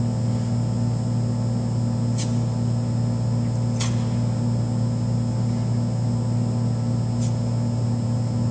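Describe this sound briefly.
Steady electrical mains hum.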